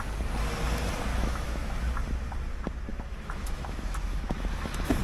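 Scania timber truck heard from inside the cab, its engine running with a steady low drone under road and wind noise, and scattered short clicks and knocks.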